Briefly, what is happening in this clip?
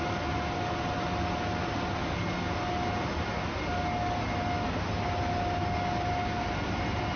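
Running machinery in a chemical tanker's engine room: a steady, loud mechanical din with a constant whine on top.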